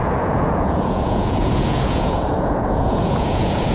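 Waterfall pouring into its plunge pool: a loud, steady rush of water, with a brighter hiss joining about a second in.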